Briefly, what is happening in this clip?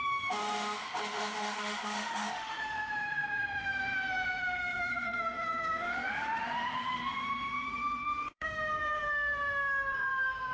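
FDNY ladder trucks' Federal Q2B mechanical siren winding up fast and slowly winding down, over and over.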